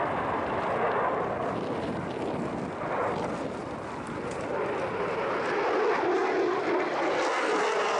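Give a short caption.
Jet noise from a Mitsubishi F-2 fighter's single F110 turbofan as it flies display maneuvers overhead, loud and continuous, with a sweeping, phasing whoosh as it passes and slow swells and dips in level.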